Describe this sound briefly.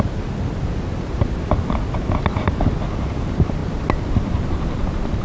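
Handling noise from fishing gear right at the microphone: a few scattered sharp clicks and taps.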